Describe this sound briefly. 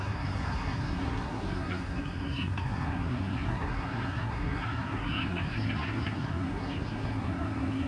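A steady low engine drone, like a motor vehicle running nearby, with a few bursts of short high rapid chirps over it.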